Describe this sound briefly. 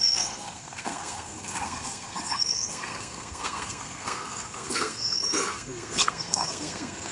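Outdoor garden ambience.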